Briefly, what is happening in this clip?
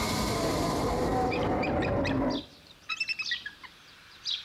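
Bird calls. A sharp call comes first.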